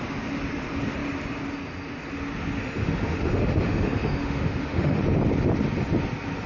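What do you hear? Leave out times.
Train pulling into a station behind the asynchronous-motor electric locomotive EU07A-001 and rolling slowly past: a steady running noise with a held hum.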